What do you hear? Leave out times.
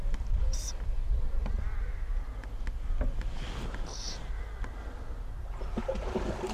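Bird calls a few times, harsh and pitched, over a steady low rumble, with two short high hissing sounds in between.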